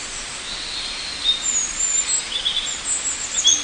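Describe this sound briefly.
Night insects chirring in several steady high-pitched tones over a hiss, with scattered low thumps.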